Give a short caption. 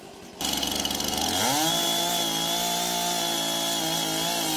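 Chainsaw engine running at high speed.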